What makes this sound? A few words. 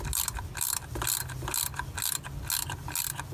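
ratchet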